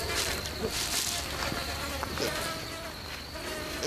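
Flies buzzing around carrion, faint and wavering, over a steady low rumble.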